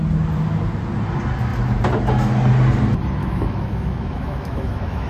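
A steady low mechanical hum with a few light clicks about two seconds in; the hum drops away about three seconds in.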